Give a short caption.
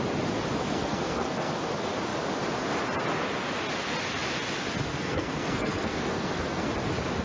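Ocean surf on a sandy beach: a continuous rush of breaking waves that swells now and then.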